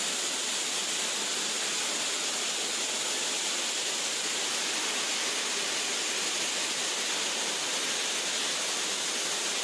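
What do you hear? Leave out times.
QSQ-2200 multi-blade stone cutting machine's large circular saw blade cutting through a stone block under a water spray: a steady, loud rushing hiss with no break.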